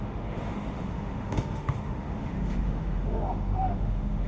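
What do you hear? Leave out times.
Steady low rumble of outdoor noise, like road traffic, with a few sharp clicks and knocks from BMX bikes riding the concrete ramps.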